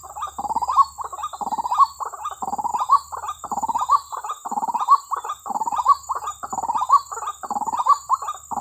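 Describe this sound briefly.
White-breasted waterhen (ruak-ruak) calls, a harsh call repeated over and over in a steady, unbroken rhythm, with a steady high insect-like whine behind.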